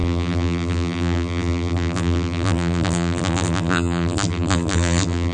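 Cutter head of a Fiskars sliding paper trimmer run along its rail through card, with scattered clicks and a scratchy rasp about four to five seconds in, over a steady low hum. The trimmer's blade is wearing out and due for replacing.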